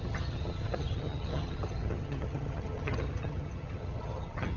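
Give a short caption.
Excavator's diesel engine running steadily as the boom and bucket work, a constant low drone with a higher whine that comes and goes, and scattered knocks and clanks.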